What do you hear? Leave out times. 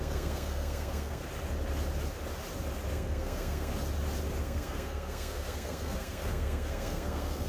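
Wind buffeting the microphone on a boat under way, over a steady rush of sea water, with a faint steady hum underneath.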